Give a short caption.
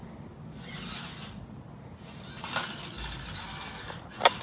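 Small electric RC crawler truck driving in short bursts, its motor and gears whining and grinding with each throttle pull as it crawls over tree roots, with quieter pauses between.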